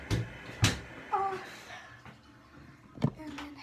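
A few sharp knocks and thumps of a phone being handled and picked up, over a steady hiss of running water that fades out about two seconds in.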